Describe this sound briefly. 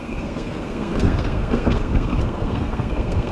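Wind buffeting the microphone and the rumble of an electric mountain bike riding down a dirt trail, with scattered clicks and knocks from the bike over rough ground.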